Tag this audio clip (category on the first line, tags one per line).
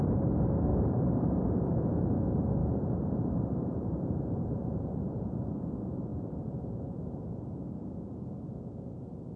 Sound effects > Other mechanisms, engines, machines
scare
startle
stinger